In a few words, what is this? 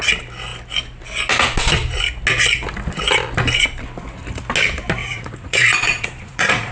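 dishes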